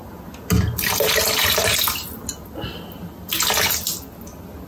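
White wine poured from a glass bottle into the stainless steel bowl of a Monsieur Cuisine Connect cooking robot, splashing in two spells: the first starts with a sudden thump about half a second in and lasts over a second, the second is shorter, near three and a half seconds in.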